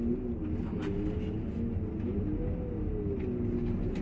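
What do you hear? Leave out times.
Irisbus Crossway 12 m bus under way, heard from inside the passenger cabin: its diesel engine runs steadily over road noise, its pitch rising and falling a few times.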